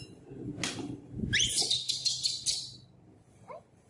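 Baby monkey squealing: a rising squeal breaks into a quick run of shrill squeaks lasting over a second, with a short faint squeak near the end. A single knock comes about a second in.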